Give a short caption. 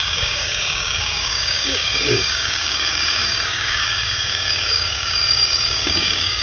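Power sheep-shearing handpiece running steadily with a high whir as it cuts through a sheep's fleece.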